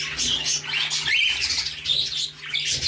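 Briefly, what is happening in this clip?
Cockatiels chirping and squawking almost without pause.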